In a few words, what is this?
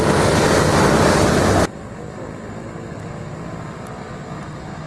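aircraft engine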